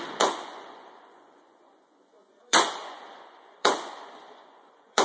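Barrett .50 BMG semi-automatic rifle firing five shots: two close together at the start, then a pause, then three more about a second apart. Each shot trails off in a long echo.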